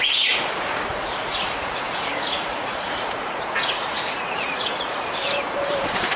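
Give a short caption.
Birds singing.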